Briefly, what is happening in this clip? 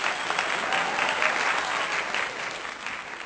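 A crowd applauding.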